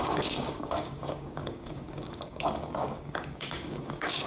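Scattered light plastic clicks and taps, about half a dozen, as a toy telehandler's plastic wheel arch is worked in and out of its 3D-printed holder by hand.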